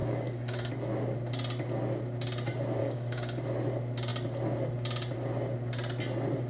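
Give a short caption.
Ammco 7-inch metal shaper running under power.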